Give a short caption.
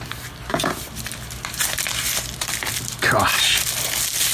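Small cardboard box being opened and a pink anti-static bubble-wrap bag crinkling as it is pulled out.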